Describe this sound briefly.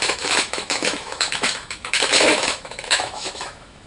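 Plastic bag crinkling and rustling as a Raspberry Pi board is handled and pulled out of it.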